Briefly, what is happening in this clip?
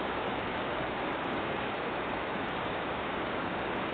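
Loud, steady rush of water that holds unchanged with no breaks.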